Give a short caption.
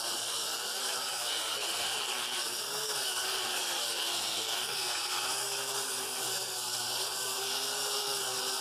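Angle grinder with a wire cup brush running and scrubbing rust off a steel sledgehammer head, a steady motor whine under a scratchy wire hiss.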